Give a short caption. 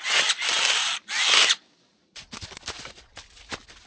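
Dry twigs, brambles and leaf litter crunching and scraping as overgrowth is raked and pulled out by hand with a long-handled garden tool.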